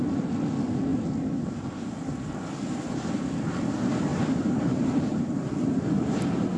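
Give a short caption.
Waste-oil burner firing into a drum furnace, a steady, loud, low-pitched flame noise as it melts scrap aluminium.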